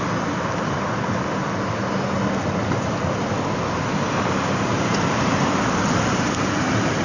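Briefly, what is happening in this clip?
Streetcar running on its rails.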